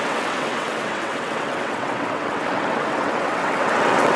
La Faute-sur-Mer, France - The sea
Recording of the sea during high tide, with shells rolling into the waves.
23 May 2018